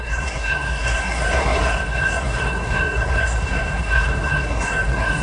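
Railroad grade-crossing warning bell ringing steadily while the gate arms lower, over the low rumble of approaching diesel locomotives.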